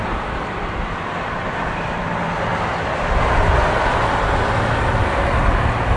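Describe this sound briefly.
Diesel engines of vintage double-decker buses running past.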